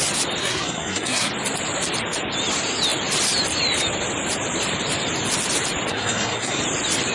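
Steady outdoor ambience, an even hiss, with a few faint, short, falling bird chirps scattered through it.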